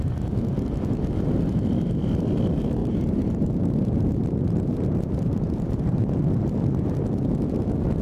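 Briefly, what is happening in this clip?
Steady wind rush buffeting the microphone on a moving motorcycle, with the Suzuki GN250's single-cylinder engine running underneath as it rides along.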